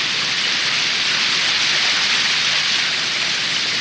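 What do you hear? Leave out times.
A steady rain-like hiss with no beat or tune.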